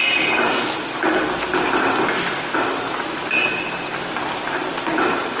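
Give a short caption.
A ladle stirring moong dal and water in a stainless steel pot, with a swishing stir and several knocks against the pot that make the steel ring briefly.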